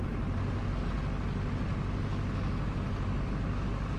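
Piper J-3 Cub's engine and propeller running steadily at approach power, a low, even drone with airflow noise heard inside the cabin.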